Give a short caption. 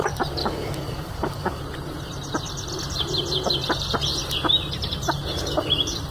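A flock of chickens clucking and calling, with short rapid clucks and bursts of high chirping calls several times over.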